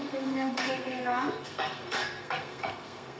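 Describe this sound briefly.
Stainless steel saucepan handled on a gas hob and stirred with a wooden spatula: irregular sharp knocks and clinks of wood and metal, about eight in all.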